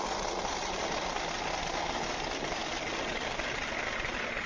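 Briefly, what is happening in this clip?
Simulated WWII warplane engine sound played from an RC sound module through two small speakers.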